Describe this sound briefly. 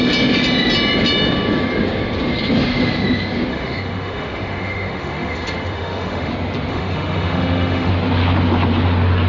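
Amtrak Superliner passenger cars rolling past over a grade crossing, with a steady rumble of wheels on rail.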